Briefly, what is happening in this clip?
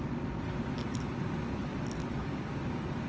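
Steady low mechanical hum of a running machine in the room.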